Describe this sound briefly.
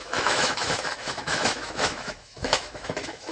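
Plastic packaging crinkling and rustling as it is handled, in several bursts with short pauses between them.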